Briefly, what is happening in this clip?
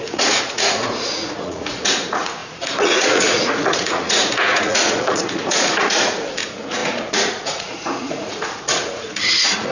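Wooden chess pieces clacking down on the board and the buttons of a chess clock pressed in quick succession in a blitz game: many sharp clicks, with voices in the background.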